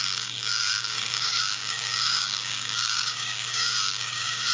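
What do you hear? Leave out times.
Hand-held pencil grinder with an egg-shaped bit, run at low speed, cutting into the aluminium valve bowl of a Suzuki F6A DOHC turbo cylinder head.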